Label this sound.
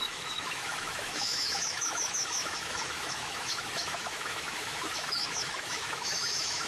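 water and birds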